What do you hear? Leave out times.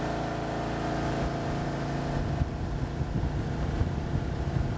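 Turbo diesel engine of a jet boat running under way.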